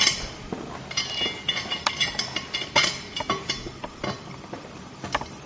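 Irregular light clicks, taps and clinks of the saucepan's handle parts and metal fittings being handled while a new handle is fitted, some with a brief ring.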